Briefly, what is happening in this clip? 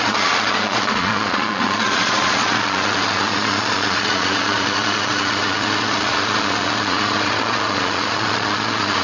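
Room tone: a steady low electrical hum under a faint hiss.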